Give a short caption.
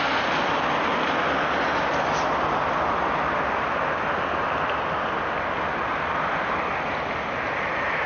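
Road traffic passing.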